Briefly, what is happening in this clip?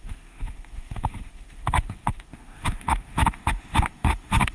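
Horse's hooves striking dry dirt at speed, heard from the saddle.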